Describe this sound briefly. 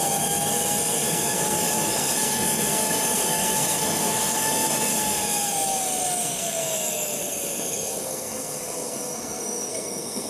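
Home-built Kamps gas turbine running on kerosene: a steady rush of noise with a whine.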